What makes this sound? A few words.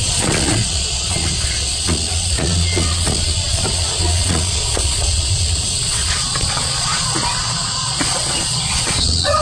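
rooster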